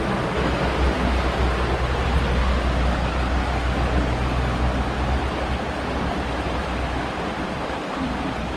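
Steady rush of a fast-flowing river, with a low rumble underneath that fades out about five seconds in.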